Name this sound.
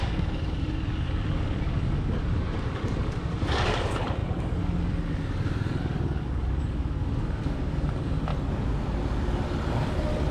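motor vehicle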